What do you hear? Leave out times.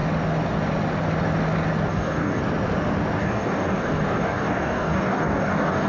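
Steady road traffic noise.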